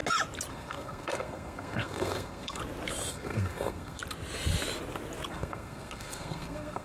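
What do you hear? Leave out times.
People eating a meal: wooden spoons scraping and knocking against coconut-shell bowls, with chewing and slurping.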